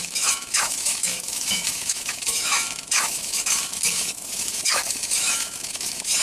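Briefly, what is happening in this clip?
Rice frying and sizzling in a metal kadai while a metal spoon stirs it, scraping and clinking irregularly against the pan.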